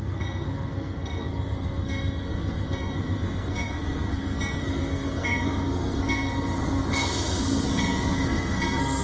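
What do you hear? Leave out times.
Amtrak GE P42DC diesel locomotive running as it pulls in along the platform.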